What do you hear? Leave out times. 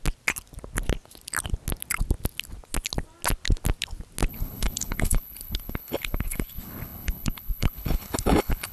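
ASMR mouth sounds close to the microphone.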